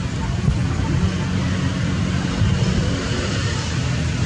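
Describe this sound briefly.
Low, steady engine rumble, like a motor vehicle running.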